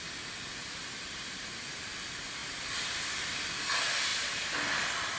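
Steady hiss of noise with no distinct events, swelling in the higher range about two and a half seconds in and again in the last couple of seconds.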